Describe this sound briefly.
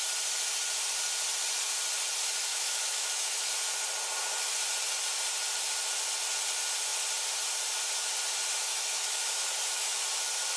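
Steady rush of compressed air streaming from a blow gun on the tank outlet while the three-cylinder PV3080 piston compressor, driven by a 5.5 kW motor, runs under load.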